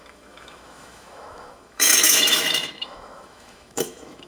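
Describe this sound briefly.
Soaked navy beans poured into a glass quart mason jar.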